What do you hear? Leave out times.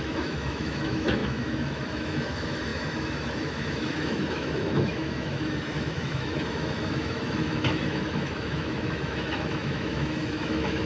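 Kobelco SK200 hydraulic excavator working: a steady diesel engine drone with hydraulic whine as it digs dirt, and a few sharp knocks along the way.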